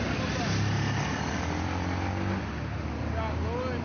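Low, steady drone of diesel locomotive engines running out of sight, swelling about a second in and easing after two and a half seconds, with short high bird chirps over it.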